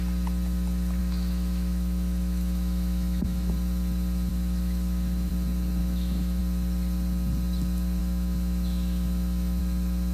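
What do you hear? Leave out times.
Steady electrical mains hum with many evenly spaced overtones, picked up on a corded handheld microphone's line.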